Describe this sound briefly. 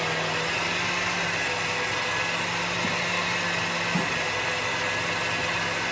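KitchenAid tilt-head stand mixer running on high with its wire whisk, whipping cream in a stainless steel bowl.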